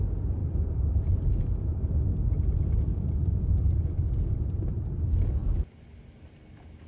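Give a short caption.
Steady low road and engine rumble inside the cabin of a moving Toyota HiAce van, with a few light clicks.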